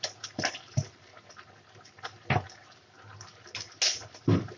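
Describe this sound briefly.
Spatula working a wok of saucy stir-fried vegetables: scattered clicks and taps against the pan.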